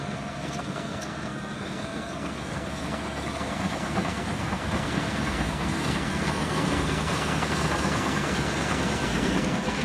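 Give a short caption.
John Deere 650J crawler dozer's diesel engine running under load as it drags a load of logs, growing steadily louder as it comes close.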